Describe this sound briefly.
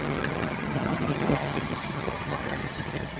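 Ride-on miniature railway train running.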